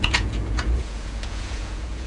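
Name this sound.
handling noise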